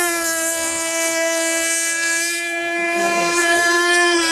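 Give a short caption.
Electric RC speedboat motor running flat out, a steady high-pitched whine with little change in pitch. The whine breaks off abruptly several times and resumes at a slightly different pitch.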